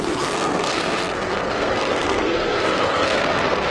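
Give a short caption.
A Lockheed Martin F-35A's single Pratt & Whitney F135 turbofan passing low overhead.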